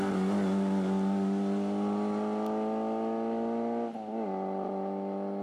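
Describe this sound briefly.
Group A hillclimb race car's engine revving hard as it climbs the course, its pitch rising under acceleration and dropping at gear changes and as the car passes by. The sound breaks off abruptly a few times between shots.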